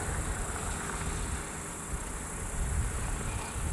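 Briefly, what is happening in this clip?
Wind buffeting the microphone in uneven low gusts, with the thin, insect-like buzz of a radio-controlled model Cessna 150 flying overhead.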